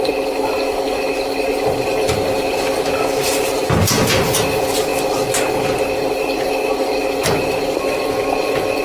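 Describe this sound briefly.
Knocks and clunks of hands and parts being handled inside an opened clothes dryer cabinet.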